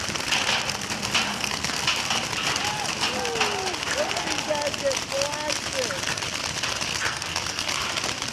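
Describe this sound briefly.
Massed fire from many paintball markers across the field: a dense, unbroken crackle of shots with no let-up.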